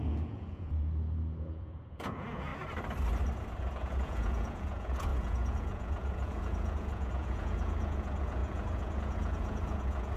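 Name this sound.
truck engine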